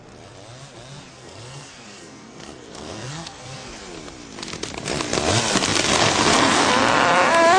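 Two-stroke chainsaw engine running and revving, its pitch sliding up and down, faint at first and much louder from about five seconds in, with a sharp rising rev near the end.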